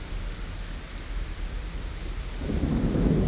Sec., Xinyi Rd., Da’an Dist., Taipei City - Walking in the rain
Walking in the rain, Thunderstorm, Traffic Sound
Taipei City, Taiwan, 23 July 2015